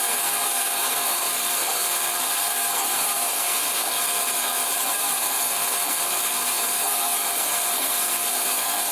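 An FDM 3D printer running mid-print: a steady whir from its cooling fans, with a few faint steady tones from the machine.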